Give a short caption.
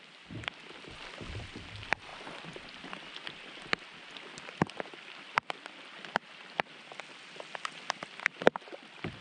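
Steady rain hiss with many sharp, irregular ticks of raindrops striking the plastic bag wrapped around the camera.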